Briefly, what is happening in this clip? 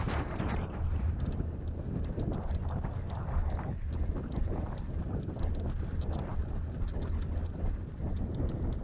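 Mountain bike descending a rough dirt trail, recorded by a camera riding along: wind buffets the microphone over a constant low rumble, with a dense rattle of clicks and knocks from the tyres and bike over the bumpy ground.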